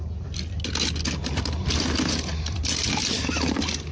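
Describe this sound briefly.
Die-cast metal toy cars, mostly Hot Wheels, clattering and clinking against each other and the plastic tub as a hand rummages through the pile, in bursts of rapid clicks.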